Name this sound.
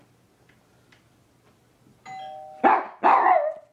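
dog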